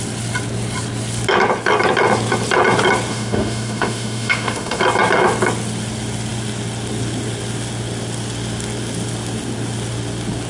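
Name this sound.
frying pan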